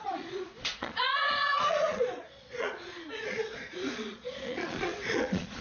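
A few sharp smacks of boys roughhousing, the loudest right at the start and another about half a second in, with a loud high yell just after and excited voices and laughter through the rest.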